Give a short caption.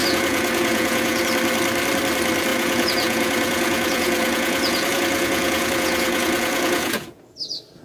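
Singer 319W zigzag sewing machine running steadily at speed, sewing a cam-driven pattern stitch with a steady hum.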